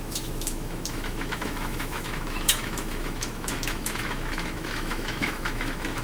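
Eating at the table: irregular small crackling clicks of chewing and handling food, with one sharper click about two and a half seconds in.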